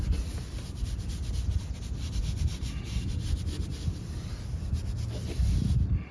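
Detailing brush scrubbing foamy cleaner into a textured plastic dashboard: a scratchy rubbing of many quick strokes that stops shortly before the end.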